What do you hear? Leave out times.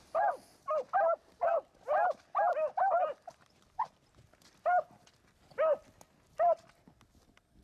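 Beagles baying in rapid, overlapping barks while running a rabbit on its scent trail.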